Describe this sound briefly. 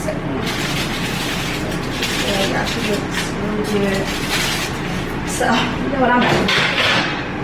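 A metal baking tray lined with foil is handled out of an electric oven onto the stovetop, with the oven rack sliding.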